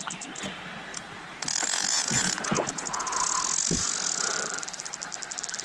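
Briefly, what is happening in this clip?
A fly reel's click-pawl drag buzzing in bursts as a hooked Atlantic salmon pulls on the line.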